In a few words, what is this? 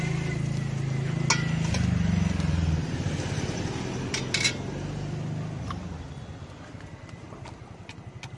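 vehicle engine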